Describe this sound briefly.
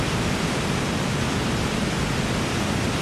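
Waterfall cascading down a narrow rocky gorge: a loud, steady rush of falling water.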